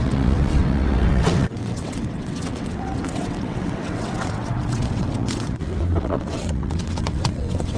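Thin plastic carrier bag rustling and crinkling as it is carried and handled. In the second half come a few short taps and knocks as the cardboard pizza box is handled.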